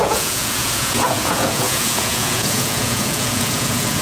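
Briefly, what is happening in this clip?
King oyster mushrooms sizzling as they are stir-fried in a hot pan: a steady loud hiss.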